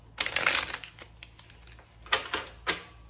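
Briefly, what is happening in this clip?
Tarot deck being shuffled by hand.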